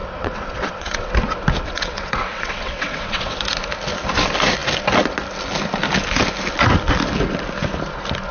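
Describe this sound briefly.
Thin clear plastic protective film crinkling and crackling in irregular bursts as it is peeled off a plastic RC truck body shell and crumpled in the hand.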